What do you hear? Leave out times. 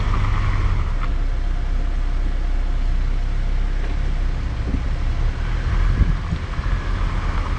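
Jeep Wrangler's engine running at low speed on a rough dirt trail.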